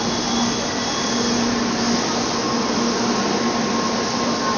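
N700 Shinkansen bullet train arriving at a platform, its cars passing close by with a steady rushing noise and a low hum.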